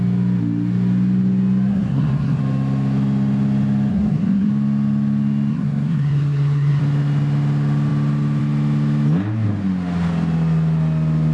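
Freshly swapped Honda K24 inline-four running on an open exhaust pipe, not connected at the header. It runs at a loud, steady idle just after starting, its pitch dips briefly and recovers about nine and a half seconds in, then it is shut off near the end with its note falling away.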